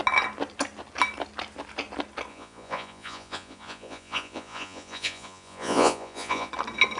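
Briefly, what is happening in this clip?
Close-miked chewing and biting of spicy stir-fried octopus and chewy bunmoja glass noodles, with many small wet clicks.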